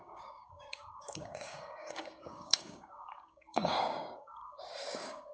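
Close-up eating sounds: quiet chewing, lip smacks and finger-licking while eating rice and fish curry by hand, with a breathy exhale about three and a half seconds in.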